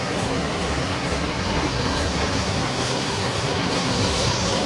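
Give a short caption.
Steady low rumble of distant city traffic, with no voices.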